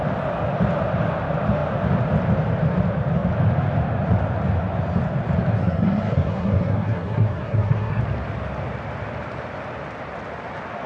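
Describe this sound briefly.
Football stadium crowd noise, a steady din from the stands.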